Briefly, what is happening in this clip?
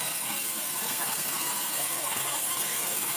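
Large sawmill band saw running, ripping a big bengkirai (Shorea laevis) timber as it feeds through on the roller carriage.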